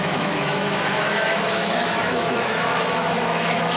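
Several race truck engines running together at speed as the field drives past, a steady loud mix of overlapping engine tones.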